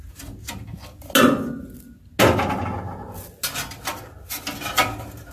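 Metal clanks and clicks from hands and a tool working on the furnace's burner assembly to take out the flame sensor: two louder knocks that ring briefly, about one and two seconds in, then lighter clicking and rattling.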